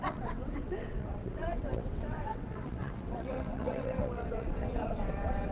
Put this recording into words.
taxi driver showing off the trunk of his car - decorated with pictures, badges, pendants and other stuff.